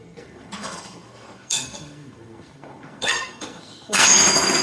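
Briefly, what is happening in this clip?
A glass mixing bowl clinks and knocks as stiff dough is worked by hand in it: about six sharp clinks, each with a short ring.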